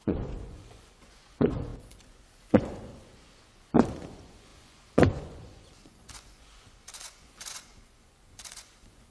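Honour guard's boots striking the floor in a slow ceremonial march: five heavy, evenly spaced steps about a second apart, each echoing in the large hall. A few faint clicks follow in the second half.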